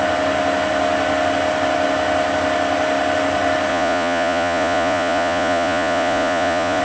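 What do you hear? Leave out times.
Metal lathe running and turning down a brass bar with a carbide insert: a steady machine hum with fixed tones throughout.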